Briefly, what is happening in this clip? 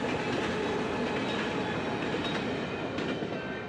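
Empty covered grain hopper cars of a long freight train rolling past at speed.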